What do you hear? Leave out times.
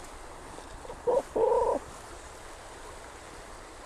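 Small spring creek running over a riffle: a steady rush and gurgle of flowing water.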